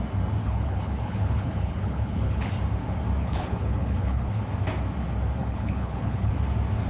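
Steady low rumble of commercial kitchen equipment running, with a few sharp clinks of plates set down and picked up on a stainless steel pass.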